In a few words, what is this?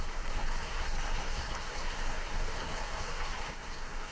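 stream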